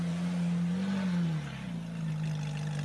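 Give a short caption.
Ferrari 458 Italia's V8 engine running at low revs.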